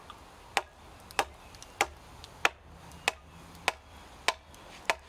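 A hewing hatchet chopping into the edge of a board held upright on a chopping block. About nine sharp, evenly spaced chops come roughly every 0.6 s. These are the scoring cuts made before hewing the face flat.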